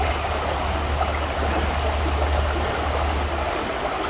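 Shallow river running over stones and through riffles: a steady rush of water.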